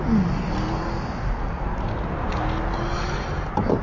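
Steady outdoor background noise, then two sharp clicks close together near the end as a Tesla Supercharger connector is pushed into a Model S charge port.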